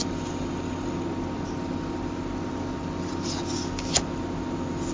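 1991 Fleer Ultra baseball cards sliding against each other as a card is pulled off the front of the stack and moved to the back: a short scrape at the start, then a longer scrape about three and a half seconds in that ends in a sharp click. A steady low hum runs underneath.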